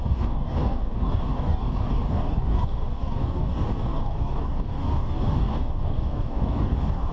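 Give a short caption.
Cabin sound of a BMW F10 sedan driven hard on a race track: the engine running under load, with a steady rumble of road and wind noise.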